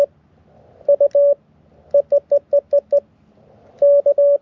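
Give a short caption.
Morse code (CW) from a portable QRP ham radio transceiver: a single steady beeping tone keyed in short and long elements, dots and dashes in quick irregular groups throughout.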